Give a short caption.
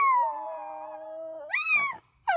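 Miniature schnauzer howling at a horn-like sound from the sky.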